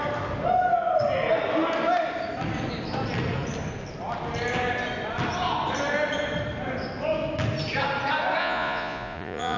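Live basketball play on a hardwood gym floor: sneakers squeaking in short high-pitched chirps, the ball bouncing, and players calling out, all echoing in a large hall.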